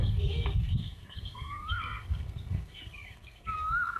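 Small birds chirping: scattered short calls and a few rising-and-falling whistles. A low rumble, like wind on the microphone, runs through the first second.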